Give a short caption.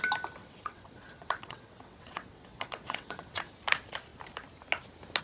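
A soy milk pouch being squeezed and poured into a glass cup: faint crinkling with many small irregular clicks and crackles.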